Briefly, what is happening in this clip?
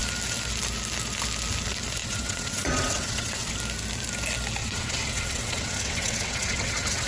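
Food sizzling and frying in a pan, a steady hiss throughout.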